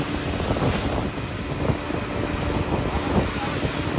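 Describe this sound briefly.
Small motorboat's engine running steadily under way, a constant drone, with water rushing past the hull and wind buffeting the microphone.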